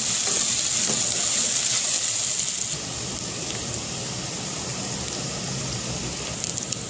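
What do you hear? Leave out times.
Sliced onions sizzling as they fry in oil in a pressure cooker, stirred with a wooden spatula that scrapes and knocks against the pot now and then.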